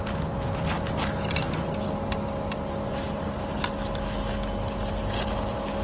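Paper towel crinkling and light clicks as a metal engine oil dipstick is wiped, slid back into its tube and drawn out again, over a steady low machinery hum.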